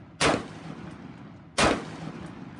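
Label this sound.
rifle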